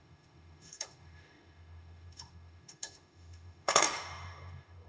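Hand tools clicking against the metal needle bed of a chunky knitting machine as stitches are worked by hand: a few light clicks, then a louder metallic clank about four seconds in that rings briefly.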